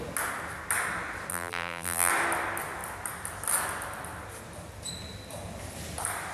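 Table tennis ball clicking off bats and the table during a rally, each hit echoing in a large gym hall.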